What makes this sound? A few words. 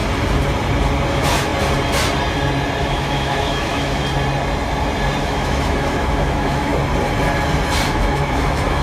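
freight train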